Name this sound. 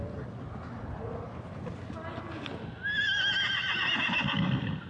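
horse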